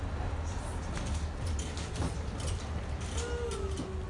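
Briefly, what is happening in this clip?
Cabin of an Alexander Dennis Enviro400H MMC hybrid double-decker bus under way: steady low drivetrain and road rumble, with scattered clicks and rattles from the interior fittings.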